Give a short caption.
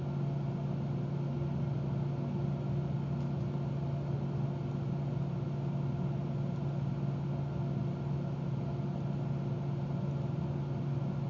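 A steady low hum with several faint, evenly held tones above it, unchanging throughout, and a few faint ticks scattered over it.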